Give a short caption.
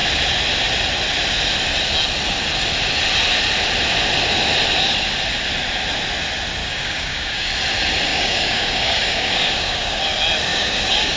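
Gentle waves washing up on a sandy beach.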